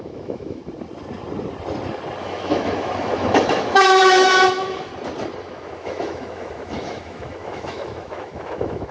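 RA1 diesel railbus passing close by, its running noise and wheels on the rails growing louder as it approaches. As it draws level it gives one loud horn blast of about a second on a single steady note, then the noise fades as it pulls away.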